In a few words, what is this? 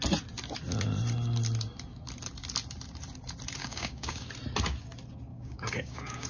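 card pack wrapper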